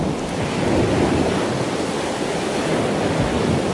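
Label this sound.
ocean waves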